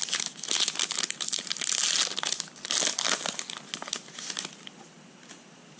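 Foil wrapper of a Panini Prizm baseball card pack being torn open and crinkled by hand, a run of sharp crackles that stops about four and a half seconds in.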